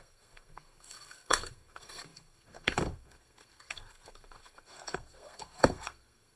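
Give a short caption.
Cardboard box of a boat-prop hardware kit being opened by hand: the flaps are pulled and torn open and the parts are taken out and set down.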